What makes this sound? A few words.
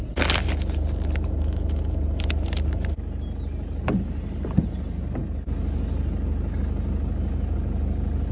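treat bag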